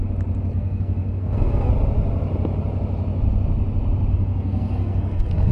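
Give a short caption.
ATV engine running steadily, with scattered knocks over it.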